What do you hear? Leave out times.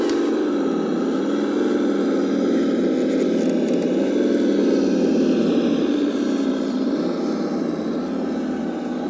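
Radio-controlled scale Scania 8x8 truck driving under load, its drive making a steady motor hum.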